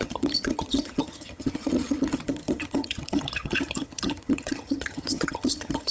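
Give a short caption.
Fast, aggressive fingertip and fingernail tapping on a hardcover book's cover, held close to the microphone.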